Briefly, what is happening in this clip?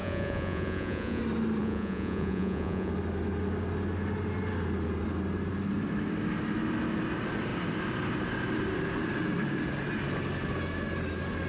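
Yamaha four-stroke snowmobile engine running steadily at trail speed, heard from the rider's seat.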